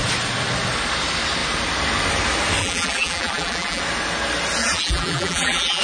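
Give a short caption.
Vacuum cleaner running, its crevice nozzle rubbing and scraping across cloth seat upholstery and carpet in short, irregular strokes.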